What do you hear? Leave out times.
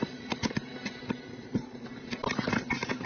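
Corn kernels popping inside an electric stir-type popcorn maker with a clear dome.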